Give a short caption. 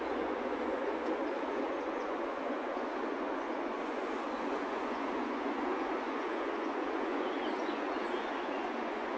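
Steady rushing of a fast-flowing river.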